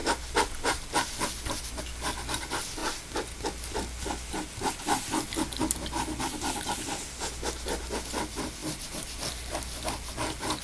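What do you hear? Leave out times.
A pen scratching across paper in quick, repeated drawing strokes, close to the microphone.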